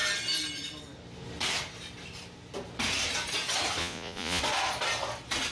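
Shards of a broken plate-glass shop window being knocked out with a long-handled tool: about five sharp hits a second or so apart, each with glass shattering.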